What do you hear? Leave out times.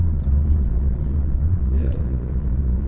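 Steady low rumble of road traffic crossing the concrete highway bridge overhead, heard from beneath the deck, with a few faint ticks.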